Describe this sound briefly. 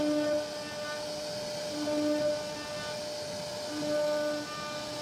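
CNC router spindle running and cutting into a wooden door panel: a steady high whine and hiss.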